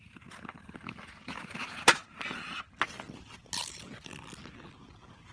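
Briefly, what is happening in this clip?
Ice skate blades scraping and carving on pond ice.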